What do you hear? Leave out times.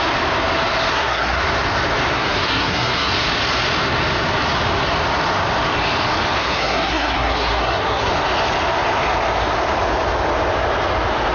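Boeing 787-9 Dreamliner's jet engines running at high power as it rolls for takeoff.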